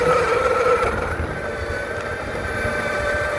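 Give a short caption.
Electric mountainboard's motors whining as it is ridden, the whine slowly sinking and rising in pitch with speed, over a steady rumble of the wheels rolling.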